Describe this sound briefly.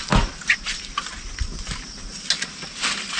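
Scattered light crackles and clicks of dry bamboo leaves and twigs underfoot.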